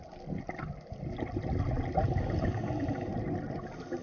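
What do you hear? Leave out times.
A scuba diver breathing through a regulator, heard underwater: long rumbling, gurgling rushes of exhaled bubbles, broken a few times by a short hiss of an inhalation.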